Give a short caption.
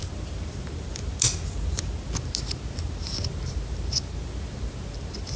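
Small objects being handled at close range: faint rustles and light clicks.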